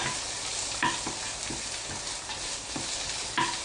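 Wooden spoon stirring and scraping a tomato-and-onion sofrito with paprika in a frying pan, over a steady sizzle, with a few sharp knocks of the spoon against the pan.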